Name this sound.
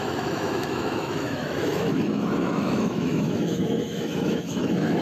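gas torch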